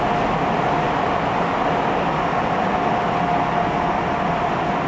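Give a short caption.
Tokyo Metro 10000 series subway train running at speed in the tunnel, heard from inside the car: a steady rumble and rail noise.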